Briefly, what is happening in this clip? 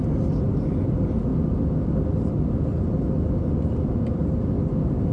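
Steady engine and airflow noise inside the cabin of an Airbus A320 in flight: an even, low roar with a faint steady hum running through it.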